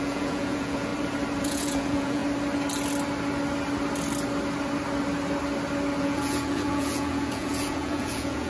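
Induction heater humming steadily as it heats a steel bar in its coil. Short scratchy hisses come a few times, then faster near the end as a wire brush scrubs scale off the glowing bar.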